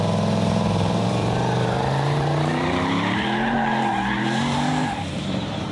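A truck's engine is held at high revs with its tyres squealing in a burnout. The engine note climbs steadily, wavers near the middle, then drops off about four and a half seconds in.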